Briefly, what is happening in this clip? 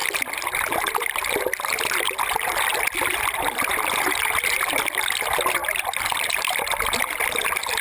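Fast river water rushing and bubbling over a camera held underwater, heard through its waterproof housing.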